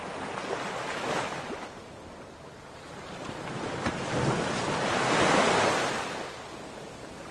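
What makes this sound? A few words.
ocean waves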